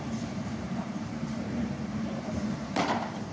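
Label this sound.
baseball glove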